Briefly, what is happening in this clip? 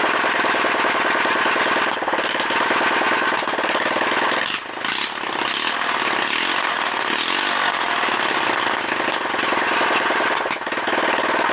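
Rebuilt 6.5 hp clone single-cylinder engine running loud with no exhaust fitted, on its first test run after the rebuild.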